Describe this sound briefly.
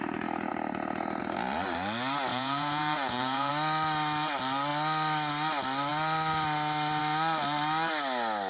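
Stihl 038 two-stroke chainsaw running at high revs while ripping a log lengthwise into boards. Its pitch wavers steadily under the load of the cut and dips and recovers a few times.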